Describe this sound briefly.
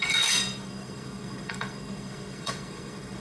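Metal kitchen utensils clinking and knocking as they are handled and set down around a pot and countertop.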